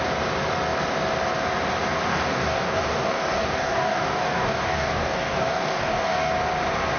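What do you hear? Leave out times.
Dry batch concrete plant machinery running: a loud, steady industrial drone with a few held tones.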